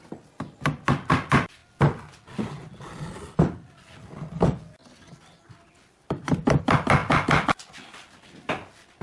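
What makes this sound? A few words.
drill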